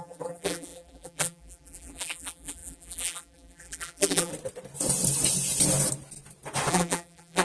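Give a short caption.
Kitchen handling sounds: clicks and knocks as a butane canister is fitted into a portable gas stove and a non-stick pan is handled over it, with a faint steady hiss in between.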